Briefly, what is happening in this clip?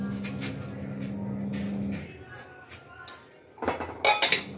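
Stainless-steel kitchen vessels clinking and scraping as pots and a tumbler are handled on a gas stove.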